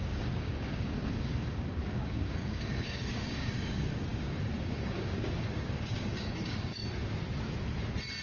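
Freight train boxcars rolling past on steel rails: a steady rumble of wheels on track, with high-pitched wheel squeal coming and going.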